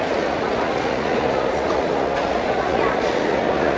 budapest, markethall, indoor atmo
inside a large markethall, fruits and vegetables - steps and conversations in the morning time
international city scapes and social ambiences